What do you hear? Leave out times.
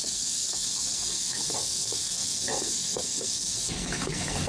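Eating sounds at a meal: scattered clicks and knocks of chopsticks and bowls.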